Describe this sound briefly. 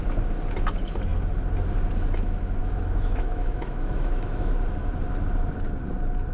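Four-wheel drive driving on sand, heard from outside on the bonnet: steady engine and tyre noise under a heavy low wind rumble on the microphone, with scattered sharp clicks and rattles.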